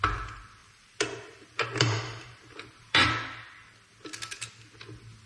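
Sharp metallic clicks and clanks of a long-handled wrench working the rear wheel nuts of a Ford 7710 tractor, several separate strokes, with a quick run of ratchet-like ticks later on.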